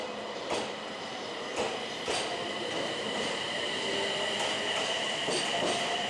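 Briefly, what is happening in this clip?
SAT721-series electric train pulling out of the station. Its traction motors whine, rising in pitch as it picks up speed, while the wheels click over the rail joints.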